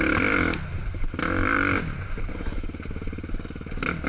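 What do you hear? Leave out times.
KTM dirt bike engine revving up and down as the bike is ridden along a rough woods trail, with frequent knocks and clatter from the bike over the bumps.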